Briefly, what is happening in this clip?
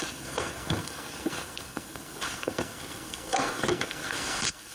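Spring hose clamps on the CVT external oil filter's hoses being squeezed and worked by hand: scattered clicks and metal knocks.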